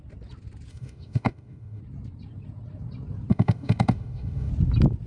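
Claw hammer tapping the cloth cover down onto a wooden chair-seat board. There is a single sharp strike, then a quick run of about six strikes a couple of seconds later, and one duller knock near the end.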